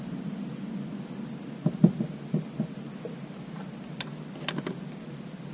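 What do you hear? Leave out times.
Crickets chirping steadily in the background.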